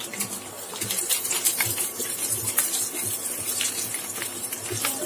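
Garlic cloves, coriander seeds and cumin sizzling and crackling in hot oil in a frying pan, stirred with a wooden spatula.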